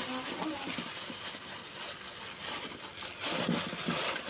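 A plastic bag full of salted ice cubes rustling and crinkling as hands twist and handle it. There is a louder crinkle about three and a half seconds in.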